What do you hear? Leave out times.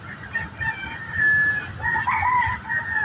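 Rooster crowing.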